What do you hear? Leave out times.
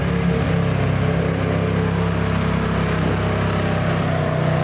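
Off-road Jeep's engine revved hard again and again as it churns through deep mud, the revs climbing and falling several times.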